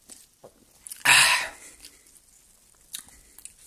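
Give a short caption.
A man sipping and swallowing cola from a glass: faint wet mouth clicks and gulps.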